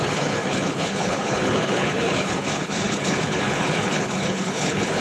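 XGJ560 sawdust pellet mills and their pellet conveyor running at full production: a loud, steady mechanical din with a low hum underneath.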